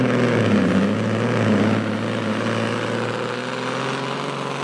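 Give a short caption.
Semi truck's diesel engine at full throttle pulling a weight-transfer sled.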